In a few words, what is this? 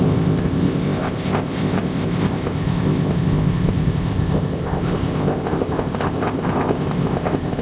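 motorboat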